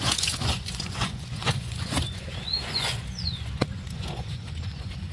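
Gloved hand and a small metal digging tool scraping and raking loose dry soil, with faint irregular crunches and patter of falling dirt while digging out a detector find.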